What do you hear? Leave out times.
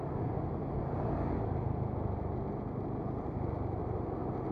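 Motor scooter engine running steadily while riding through town traffic, with wind and road noise on the microphone.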